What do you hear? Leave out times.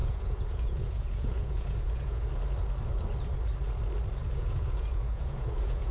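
Steady wind rushing and buffeting over the microphone of a GoPro carried on a moving bicycle, a low rumble with no break.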